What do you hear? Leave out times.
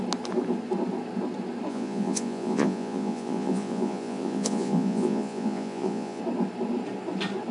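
Fetal heartbeat picked up by a Philips fetal monitor's Doppler ultrasound transducer and played through its speaker as a steady whooshing pulse, at a heart rate the monitor reads as about 145 beats a minute. A few faint clicks sound over it.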